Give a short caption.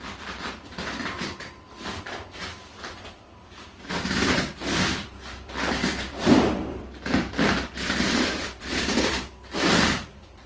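Irregular rubbing and creaking of bare feet shifting on an inflatable rubber balance disc as the weight moves during balance exercises.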